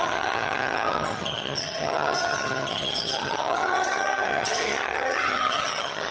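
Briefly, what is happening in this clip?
Basketball being dribbled and bouncing on a hardwood gym floor, with players' voices calling out and echoing in the large hall.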